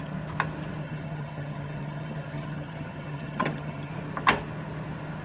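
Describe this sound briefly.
Hand tools on engine-mount bolts: scattered metallic clicks and clinks.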